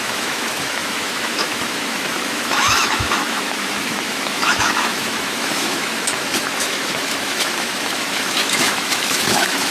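Steady rain falling, an even patter with scattered ticks, and two brief louder bursts of noise about two and a half and four and a half seconds in.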